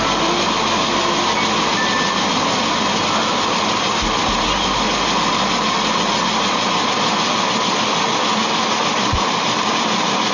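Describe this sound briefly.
Accucraft Ruby #5 live steam locomotive running in place on rollers: a steady hiss of steam over its turning running gear.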